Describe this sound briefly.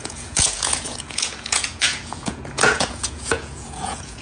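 Protective plastic film being peeled off a new smartphone, crackling and crinkling, with cardboard packaging handled and rustling alongside. The sound is a string of irregular sharp crackles and clicks.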